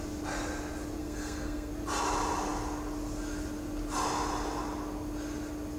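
A man's heavy breathing, winded from exertion, with a deep breath about every two seconds.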